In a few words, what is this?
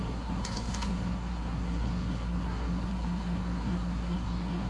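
machine hum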